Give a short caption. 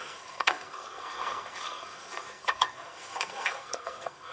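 Scattered light clicks and taps with some rustling: a multimeter, its test leads and small parts being handled by hand.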